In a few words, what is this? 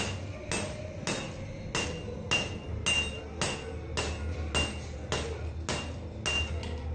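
hammer and anvil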